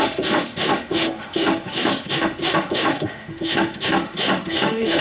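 Something rubbed back and forth in quick, even rasping strokes, about four a second, in a kitchen.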